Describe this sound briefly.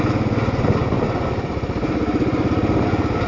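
Royal Enfield Classic 500's single-cylinder engine running steadily under the rider, the motorcycle on the move along a dirt track.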